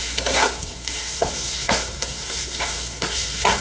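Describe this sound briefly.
Onions and minced garlic frying in vegetable oil in a pan, a steady sizzle, while a utensil stirs them, scraping and knocking against the pan at irregular moments.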